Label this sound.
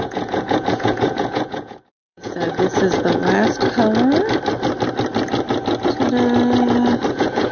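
embroidery machine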